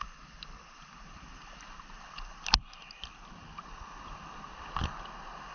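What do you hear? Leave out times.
Small sea waves lapping and sloshing around a camera floating at the water surface, heard as a steady watery hiss. A few sharp clicks break through.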